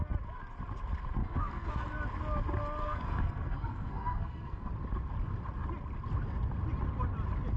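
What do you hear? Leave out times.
Horses wading chest-deep through shallow sea water, a steady rush and splash of water churned by their legs, with wind buffeting the microphone.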